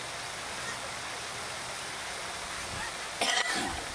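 Steady, even rushing noise outdoors, with a short, loud pitched call lasting about half a second, about three and a half seconds in.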